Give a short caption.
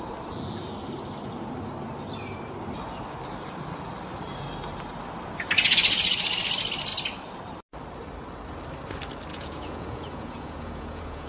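Small songbirds chirping and twittering, with short high calls and trills scattered over a steady background hiss.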